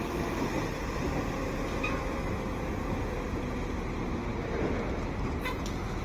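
Steady low rumble of diesel engines: a GP20C-ECO and GP38-2 pair of switching locomotives moving slowly, mixed with a container truck passing.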